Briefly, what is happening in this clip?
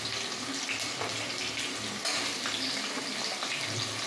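Onions frying in hot oil and ghee in a pressure cooker: a steady sizzle, with a few sharp clicks of a spoon stirring against the pot.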